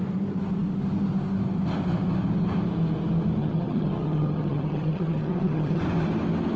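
A pack of saloon stock cars racing, many engines running together at high revs in a loud, steady din.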